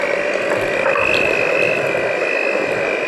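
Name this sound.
hand mixer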